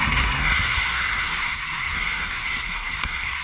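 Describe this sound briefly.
Wind rushing over a GoPro's microphone in paragliding flight.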